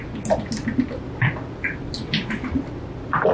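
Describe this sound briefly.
A protein shake being gulped down from a shaker bottle in one long drink.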